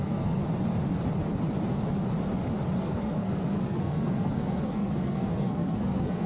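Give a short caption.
Yamaha YFR-27 cabin boat's outboard motor running steadily at planing speed. A continuous low drone is mixed with the rush of water and wind.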